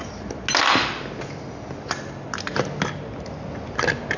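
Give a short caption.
A small screwdriver and fingers work screws and parts on a hard drive's metal enclosure and circuit board, making scattered light clicks and scrapes.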